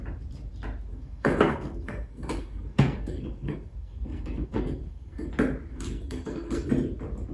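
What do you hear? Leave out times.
Irregular small clicks, taps and scrapes of a screwdriver and metal fittings as a chandelier's metal ceiling canopy is screwed up to the ceiling.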